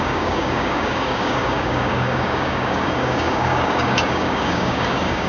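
Steady low rumble of street traffic, with a few faint ticks and scrapes from a small trowel scooping potting soil into a ceramic pot.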